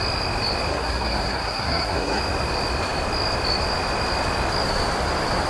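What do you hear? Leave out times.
Crickets trilling steadily at night.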